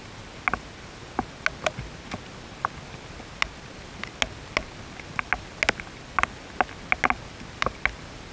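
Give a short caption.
Raindrops striking close to the microphone.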